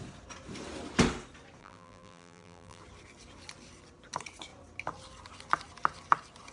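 A single loud knock about half a second in, then a fork clicking and tapping against a plastic mixing bowl several times near the end as a thick sauce is stirred.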